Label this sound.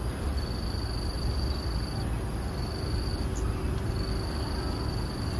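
insect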